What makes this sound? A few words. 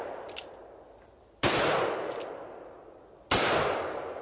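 pistol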